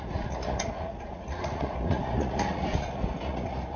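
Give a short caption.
Wind rumbling on a body-worn camera's microphone high on an open ship deck, with irregular clicks and clanks of ropes-course gear.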